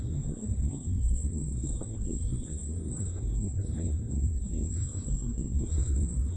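Forest ambience: high, thin bird calls come and go over a low, steady rumble, with a few faint ticks.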